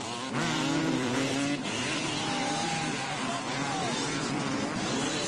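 Motocross dirt bike engines revving up and down through the gears as the bikes race around the track, with one bike passing close near the end.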